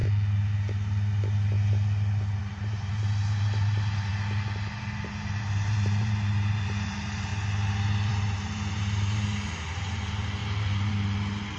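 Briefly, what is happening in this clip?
Krone Big M 450 self-propelled mower's diesel engine running steadily under load as it mows grass, a constant low drone with a fainter whine above it.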